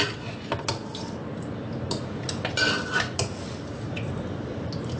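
Stainless steel ladle clinking and scraping against a wok while serving curry: several sharp clinks, the loudest at the start and about three seconds in, that one ringing briefly.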